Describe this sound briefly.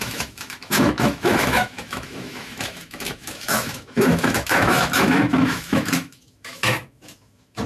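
Kitchen sink work: bursts of running tap water and dishes clattering, broken by a few sudden silences.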